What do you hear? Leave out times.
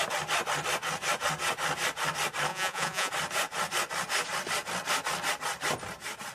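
Handsaw cutting across a green oak beam in quick, even strokes. It is sawing the row of kerfs for a tenon.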